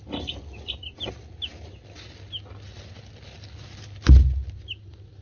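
Two-week-old chicks (Cream Crested Legbar, Buff Orpington, Black Sex Link and Partridge Silkie) peeping in short, high chirps scattered through. About four seconds in comes a loud, low thump, the loudest sound.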